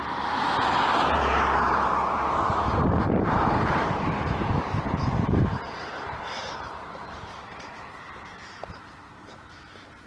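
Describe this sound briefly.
A car passing close by.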